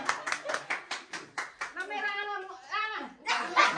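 Hands clapping in a quick, steady rhythm of about six claps a second. The clapping breaks off midway and starts again near the end.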